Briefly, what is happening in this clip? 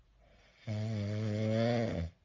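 Sleeping cat snoring.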